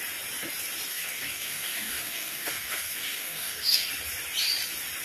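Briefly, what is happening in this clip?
Steady rain falling on paving and garden plants, an even hiss.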